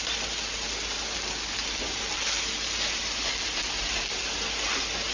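Raw ground beef patties sizzling in a nonstick frying pan as their outsides sear: a steady, faint hiss with scattered small crackles.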